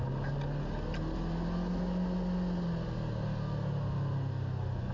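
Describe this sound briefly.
Kawasaki Teryx KRX side-by-side's parallel-twin engine running on the trail.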